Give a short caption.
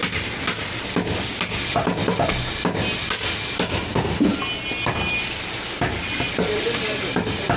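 A large butcher's knife cutting and chopping mutton on a wooden log chopping block.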